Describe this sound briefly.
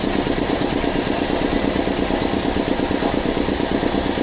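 Car engine idling steadily, heard from inside the car while stopped in traffic.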